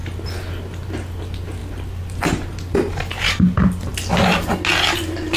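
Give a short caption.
A metal fork clinking and scraping against a metal sheet pan of macaroni and cheese.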